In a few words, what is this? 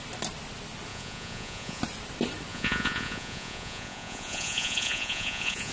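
frying food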